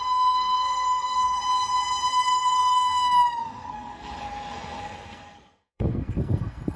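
A train horn held on one steady note, cutting off about three and a half seconds in and followed by a hiss that fades away. After a brief silence, a loud low rumble of a train on the tracks starts near the end.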